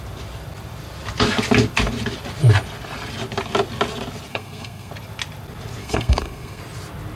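Handling noise: a scattering of clicks and knocks as a compact router and a plastic hand tool are picked up and handled. The sharpest knocks come about one and a half seconds in, with more about six seconds in.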